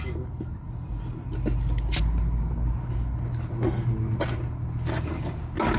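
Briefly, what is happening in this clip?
Close handling noises of a wire harness and a roll of electrical tape, with two sharp clicks.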